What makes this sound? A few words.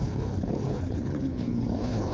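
quad engine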